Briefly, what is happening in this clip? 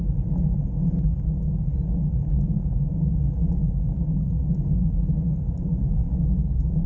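Steady wind rumble on the microphone of a camera mounted on a moving road bike.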